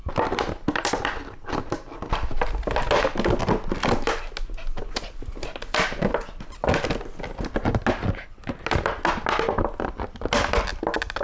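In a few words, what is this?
dog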